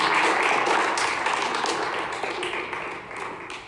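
Audience applause dying away: the clapping thins to a few scattered claps and fades out near the end.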